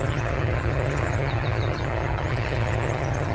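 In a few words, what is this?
rumble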